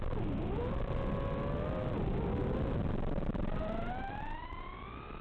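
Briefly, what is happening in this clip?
Brushless motors and propellers of a 5-inch FPV quadcopter (DYS SHU 2306 2500KV) whining, the pitch sliding up and down with throttle.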